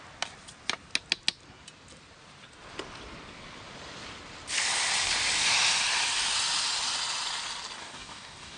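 A few sharp clicks, then a sudden loud rushing hiss that starts about four and a half seconds in and fades away over some four seconds.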